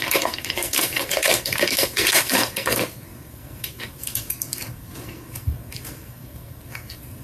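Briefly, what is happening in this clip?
Clear plastic wrap crinkling and rustling as blocks of soft modelling clay are peeled out of it by hand. The sound comes in four bursts.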